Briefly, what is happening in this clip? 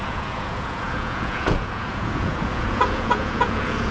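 Steady low vehicle hum, with a few sharp knocks scattered through it.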